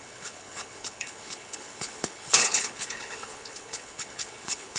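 Small scattered clicks and light scrapes of a plastic cutting board against a stainless saucepan as minced garlic is scraped off it into the pan, with a louder cluster about halfway through.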